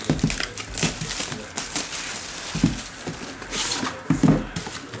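Plastic shrink-wrap being torn and peeled off a cardboard trading-card box, crinkling, with several knocks from the box being handled. The loudest knock comes about four and a half seconds in.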